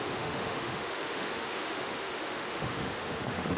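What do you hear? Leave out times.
Strong wind blowing across the camera microphone: a steady rushing noise.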